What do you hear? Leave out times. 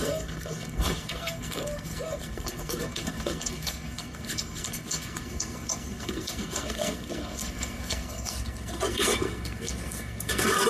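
Weimaraner puppies whimpering.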